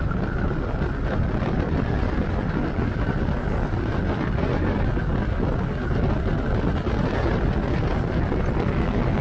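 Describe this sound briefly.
Steady wind rush over the camera microphone of a Hero Xpulse 200 motorcycle riding at highway speed, with the bike's single-cylinder engine running beneath it as it picks up speed.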